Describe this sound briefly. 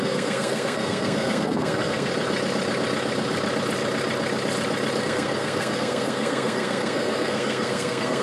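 An engine idling steadily.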